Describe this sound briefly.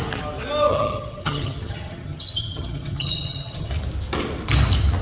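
Volleyball match in a school gym: sharp slaps of the ball being served, hit and bouncing off the hardwood, mixed with shouting players and spectators and a few short high squeaks, all echoing in the hall.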